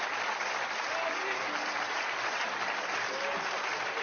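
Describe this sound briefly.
Concert audience applauding steadily, with voices calling out here and there in the crowd.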